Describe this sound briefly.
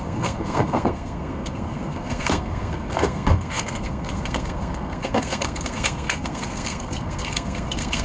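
Kitchen handling sounds at a counter.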